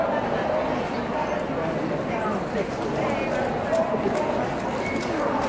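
Many people's voices chattering in a large hall, with dogs barking and yipping now and then.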